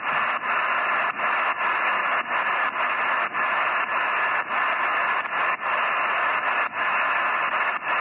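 HF shortwave receiver on 8122 kHz giving a steady rush of static on an open channel with no one transmitting. The hiss dips briefly and irregularly, about once or twice a second.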